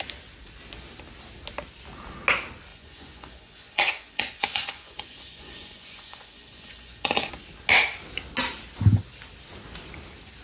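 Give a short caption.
Irregular sharp clicks and knocks of hard objects, about ten in all, with the loudest pair late on and a duller knock just after them.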